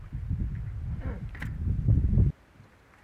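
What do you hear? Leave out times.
Low, uneven rumble of wind on the microphone, with a couple of faint clicks as a bicycle wheel is being taken off.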